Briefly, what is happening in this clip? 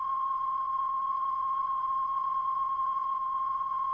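Steady 1 kHz broadcast line-up tone, the test signal that goes with colour bars, with a faint hiss.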